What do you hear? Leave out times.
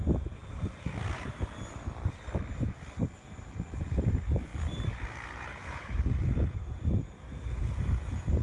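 Radio-controlled helicopter flying aerobatics: its rotor blades whoosh in repeated surges that swell and fade as it manoeuvres and passes, with wind rumbling on the microphone.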